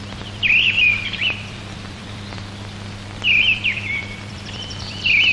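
Small songbird singing three short warbling, chirping phrases a couple of seconds apart, over a steady low hum.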